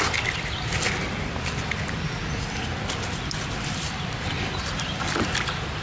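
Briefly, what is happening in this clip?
Light rustling and a few faint crackles of dry pine needles and litter as morel mushrooms are picked by hand from the forest floor.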